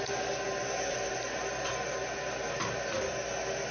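Steady low background hum, broken by one sharp click near the start and two dull knocks about three seconds in.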